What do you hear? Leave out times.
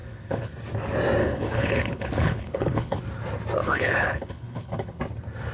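Irregular scrapes, knocks and rustling from someone moving about and handling things under a car, with a few faint muttered sounds.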